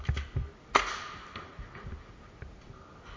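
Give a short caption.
A run of sharp clicks and low knocks from airsoft play on a concrete floor.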